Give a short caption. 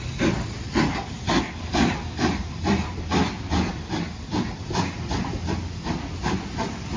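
Two-cylinder BR Standard Class 5 steam locomotive pulling away from a standstill.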